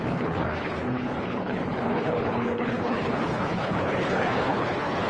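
Cobra CB radio receiver hissing with steady static between transmissions, the S-meter showing a signal; a faint humming tone rises out of the noise for a couple of seconds partway through.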